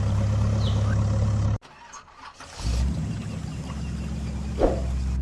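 A vehicle engine idling, cut off abruptly about one and a half seconds in. About a second later a deeper engine starts up and idles steadily, with one short sharp knock near the end.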